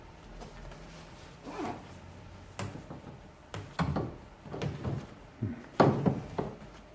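Plastic handling noises: a corrugated plastic drain hose being pushed and routed inside an air-conditioner indoor unit's cabinet, with scattered clicks, knocks and rustles, sparse at first and busier from about two and a half seconds in.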